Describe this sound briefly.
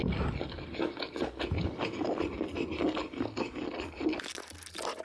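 Chewing and chopsticks clicking against dishes.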